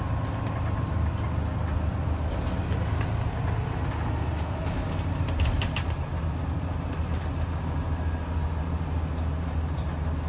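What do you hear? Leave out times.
Scania N94UD double-decker bus's five-cylinder diesel engine and drivetrain running steadily while the bus drives, heard from the upper deck as a low rumble, with body rattles.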